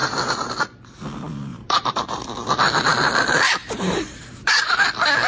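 Small Chihuahua growling and grumbling in raspy bouts, three of them with short pauses between.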